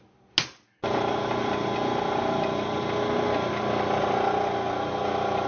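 A hammer strikes a punch once, sharply. About half a second in, a drill press starts up suddenly and runs steadily, drilling quarter-inch holes in a metal bar.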